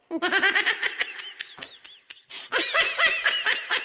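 A man laughing in two runs of quick ha-ha pulses; the second run starts about two and a half seconds in and is louder.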